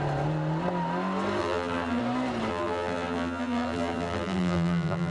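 Rally car engine heard onboard, pulling through the gears: the revs climb steadily over the first two and a half seconds, hold, then fall away from about four seconds in.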